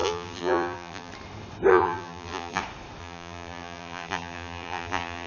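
A small dog barking, three short barks in the first two seconds. Scattered sharp clicks come from a RipStik caster board rolling on a concrete driveway.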